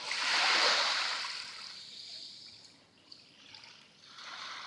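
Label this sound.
waves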